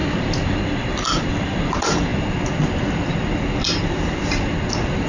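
Close-up eating sounds of people chewing: a few separate sharp mouth clicks and smacks, the loudest three over the middle of the stretch, over a steady low background hum.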